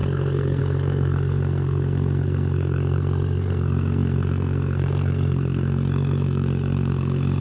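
A 2021 Toyota Supra's B58 turbocharged inline-six idles steadily through an RK titanium single-exit exhaust, giving an even, unchanging low drone with no revving.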